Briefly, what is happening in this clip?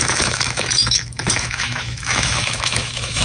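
Small clear plastic jewelry bags and a shipping envelope crinkling as they are tipped out onto a towel and handled, with light clinks of metal jewelry.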